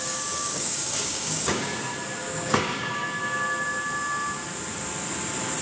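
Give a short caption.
Forging-shop machinery running.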